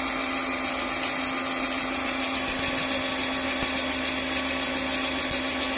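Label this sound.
smoke generator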